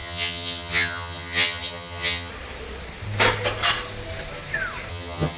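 Soaking water being poured off soaked chana dal in a steel bowl, trickling and splattering, with scattered small clicks and taps of hand and bowl.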